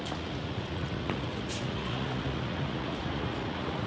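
City street traffic: a steady rumble of passing vehicles, with a few faint clicks.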